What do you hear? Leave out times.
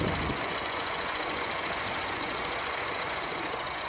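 Diesel engine of a Ford L8000 truck idling steadily.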